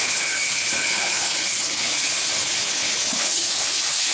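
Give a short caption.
Automatic face-mask cartoning machine running.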